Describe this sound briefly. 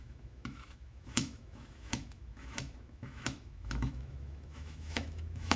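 Metal palette knife cutting and crushing pieces of frozen acrylic paint on a hard surface.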